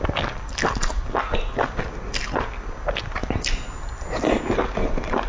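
Close-miked mouth sounds of a person biting into and chewing a soft steamed stuffed bun dipped in chili sauce: a rapid, irregular run of short clicks and smacks.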